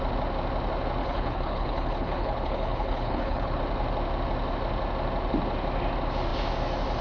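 1994 Caterpillar 3306 inline-six diesel engine running steadily.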